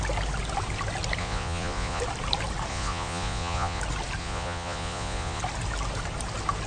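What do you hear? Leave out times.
Hot-spring water pouring and trickling steadily into an open-air rock bath, a continuous splashing with many small drips and splashes.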